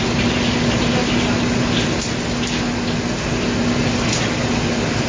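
Steady rushing noise of a commercial wok range and its exhaust hood, with a steady hum underneath. A few sharp clinks of a metal ladle striking the wok.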